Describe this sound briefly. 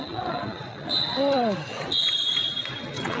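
Many voices talking at once across a large, echoing hall, with several short high-pitched tones heard over them.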